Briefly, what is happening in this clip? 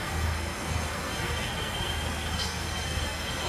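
Freight train of covered wagons rolling away along the platform line, its wheels running on the rails, with thin high squeals from the wheels coming and going.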